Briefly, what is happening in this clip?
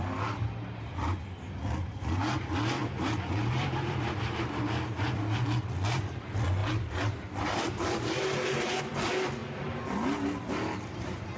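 Monster truck's supercharged V8 engine revving up and down repeatedly during a freestyle run, with sharp crackles throughout.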